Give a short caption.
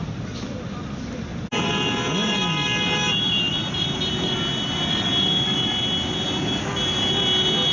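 Many vehicle horns sounding together in a long, steady chorus over the engine and traffic noise of a passing column of cars and motorcycles.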